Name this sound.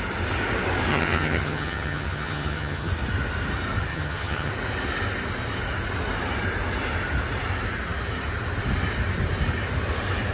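freight train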